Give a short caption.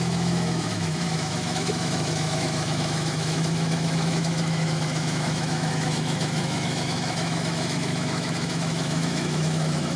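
Toyota 4x4's engine running under load as it crawls through deep mud.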